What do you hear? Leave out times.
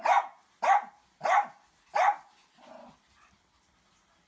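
Small dogs yapping in play.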